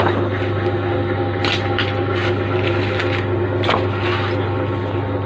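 A steady machine hum with a few short sharp clicks or knocks, two close together about one and a half seconds in and a louder one about three and a half seconds in.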